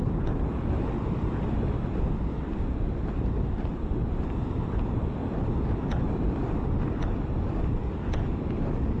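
Wind buffeting the microphone in a steady low rumble, with a short tick about once a second.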